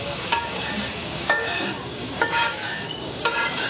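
A metal spatula strikes and scrapes a tawa (flat griddle) four times, about a second apart, each clank ringing briefly. Under it is the steady sizzle of mutton frying in desi ghee with onion and ginger.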